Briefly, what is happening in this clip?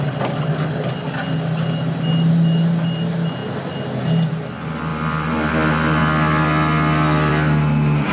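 Diesel excavator engines running steadily.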